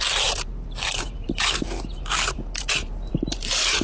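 Notched trowel scraping wet thin-set mortar across a concrete surface, combing it into ridges in a series of short strokes, a little under two a second.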